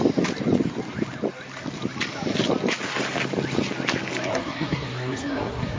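Indistinct voices talking in the background, with wind on the microphone and a low steady hum.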